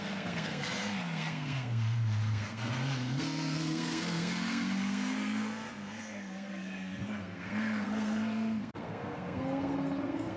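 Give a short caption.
A racing car's engine running hard on a slalom course, its pitch climbing under acceleration and dropping back again and again as the car brakes and turns between the cones.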